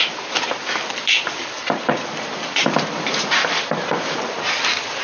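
Fireworks crackling: about nine sharp, irregular cracks, several in quick succession around the middle, over a faint hiss.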